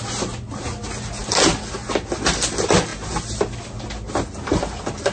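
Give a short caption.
Cardboard box being opened and handled.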